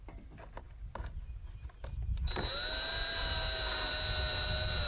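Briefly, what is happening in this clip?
Porter-Cable 20V cordless drill driving screws into a plastic tail light lens.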